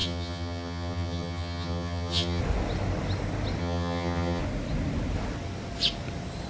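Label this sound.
bird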